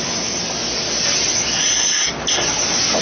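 Dental suction hissing steadily, swelling louder and cutting out for a moment about two seconds in.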